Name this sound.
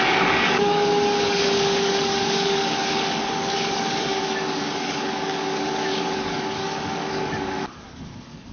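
fire truck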